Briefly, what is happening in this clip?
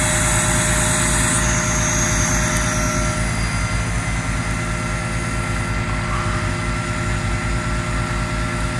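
Boom truck's engine running steadily with a fast, even low throb, driving the knuckle-boom crane's hydraulics as it lifts a load of timber joists; a steady whine rides over it.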